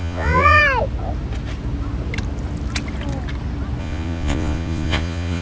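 A short animal call about half a second in, rising and then falling in pitch, followed by a few faint scattered clicks.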